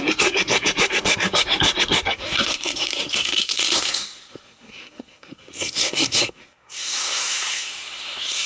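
Handsaw cutting wood in quick, rhythmic back-and-forth strokes, stopping about four seconds in, with a shorter burst of sawing a couple of seconds later.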